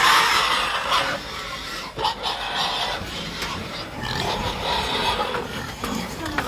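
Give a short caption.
Pigs packed in a livestock transport truck calling and squealing together, with a low rumble underneath.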